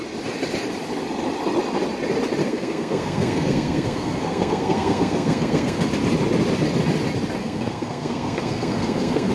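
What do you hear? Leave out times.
Loud freight train of tank cars, boxcars and covered hoppers rolling past, its wheels clattering over the rails.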